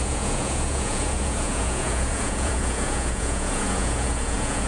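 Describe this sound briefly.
A ship's engines drone steadily under way, with the rush of the churning propeller wake behind the stern.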